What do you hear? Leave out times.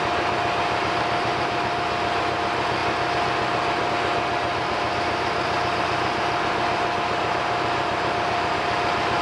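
Loud steady drone of running machinery in a ship's engine room, with a steady whine over it and no breaks or changes.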